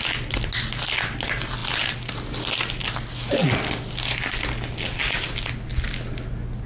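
Hardened sugar candy being worked in gloved hands, giving a series of crisp crunching crackles, about one or two a second, over a low steady hum. A short falling tone comes about three seconds in.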